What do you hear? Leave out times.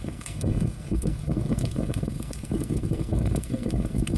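A fire crackling, with sharp irregular pops over a steady low rumble.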